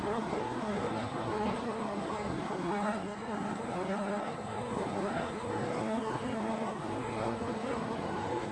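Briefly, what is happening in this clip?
Motor and propeller of an FPV model flying wing, heard from the camera on board: a steady whine over a rush of airflow.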